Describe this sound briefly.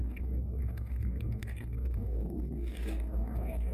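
Twin Yanmar drive units running under a boat hull, heard through an underwater camera.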